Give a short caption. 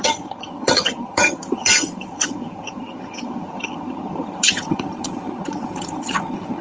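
Spoon and fork clicking and scraping irregularly against a plate, with chewing and biting sounds, while eating chicken adobo and rice.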